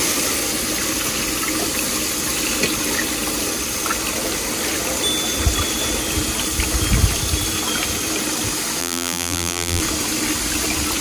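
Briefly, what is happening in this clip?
Water spraying onto grapefruits in a metal colander.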